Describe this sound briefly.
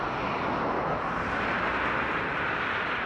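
The twin Rolls-Royce BR710 turbofans of a Gulfstream G550 at taxi power.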